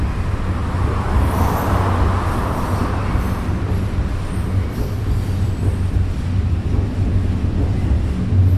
Ostrava-Mariánské Hory a Hulváky, Česká republika - Pod
Below, but not entirely under the railway bridge.
Ostrava-Mariánské Hory a Hulváky, Czech Republic, 8 November 2013